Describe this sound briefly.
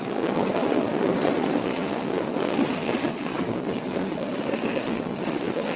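Dog sled moving over snow: a steady scraping hiss of the runners on the snow, mixed with wind buffeting the microphone.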